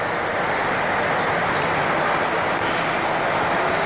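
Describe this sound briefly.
Outdoor street background: a steady, even hush with a few short, high bird chirps scattered through it.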